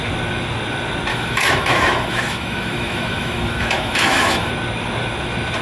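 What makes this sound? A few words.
AC condenser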